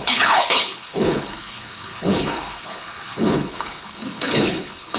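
A metal spatula scraping and stirring through chicken adobo in a pan, about once a second, with a couple of sharper clinks against the pan. Underneath, the sauce sizzles and simmers.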